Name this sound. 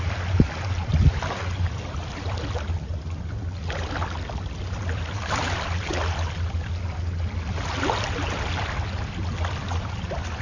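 waves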